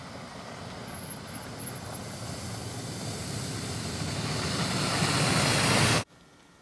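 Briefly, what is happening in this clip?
A 4x4 approaching along a snow- and slush-covered road.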